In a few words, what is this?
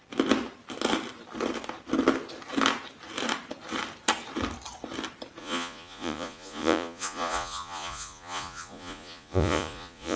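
ice chewing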